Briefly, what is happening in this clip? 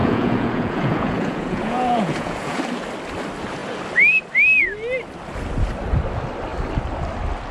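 Fast river water rushing and splashing around an inflatable paddleboard running a rapid, with wind buffeting the camera microphone.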